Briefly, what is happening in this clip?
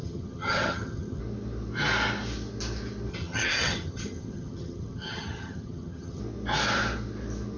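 A woman breathing hard during toe-reach crunches.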